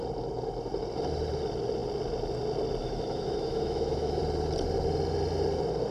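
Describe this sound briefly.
Motorcycle running on the move, its engine heard with steady wind and road noise.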